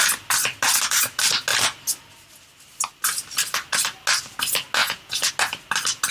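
A deck of tarot cards being shuffled by hand: a quick run of soft card slaps, several a second, which pauses about a third of the way in and then resumes.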